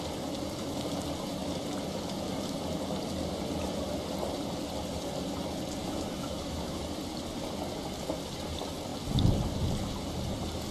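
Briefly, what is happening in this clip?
Steady heavy rain.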